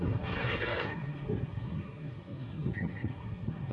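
Street traffic noise: a steady low engine rumble, with a vehicle horn sounding for under a second about half a second in and two short high beeps near three seconds.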